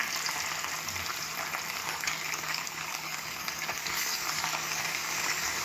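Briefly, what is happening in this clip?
Fish steaks sizzling and crackling steadily in hot frying oil in a non-stick wok.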